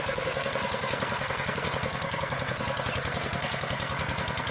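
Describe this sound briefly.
Kubota walk-behind tractor's engine running steadily under load, pulling a plow through soil, with an even rapid firing beat.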